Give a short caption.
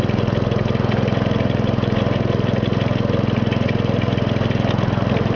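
Small engine of a 7 1/4-inch gauge miniature railway locomotive running steadily while hauling the train.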